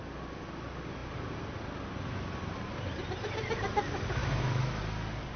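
Two motorbikes ride past close by, their engine sound building to a peak about three and a half to four and a half seconds in and then fading as they go by.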